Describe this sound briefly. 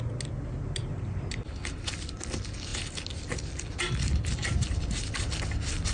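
Light clicks and ticks of steel tweezers touching and working parts of a quartz watch movement held in a case holder.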